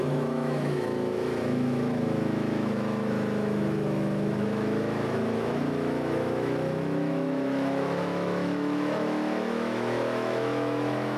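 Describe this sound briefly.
427 cubic-inch small-block Chevy V8 crate engine, carbureted with a Dart block and AFR heads, running a wide-open dyno sweep pull under load. Engine speed climbs steadily from about 2,100 to over 5,000 rpm.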